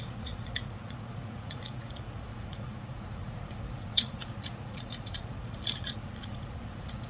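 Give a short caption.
Hands handling a small die-cast toy car and its clear plastic bag on a hard floor.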